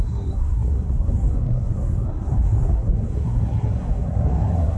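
Steady low rumble of wind buffeting the camera microphone, with no clear pitch.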